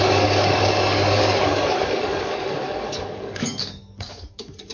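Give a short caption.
Metal lathe running, its spindle and chuck spinning at steady speed with a constant low motor hum under a broad whir.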